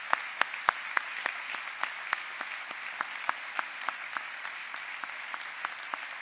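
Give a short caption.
Audience applauding steadily, with many sharp, loud single claps close to the microphone standing out above the crowd's clapping.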